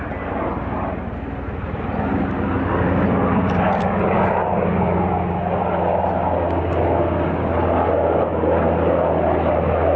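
Propeller aircraft engine droning steadily, growing louder from about two and a half seconds in, its pitch dropping slightly as it passes.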